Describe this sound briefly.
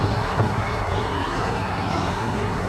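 Steady outdoor background noise, a low rumble and hiss.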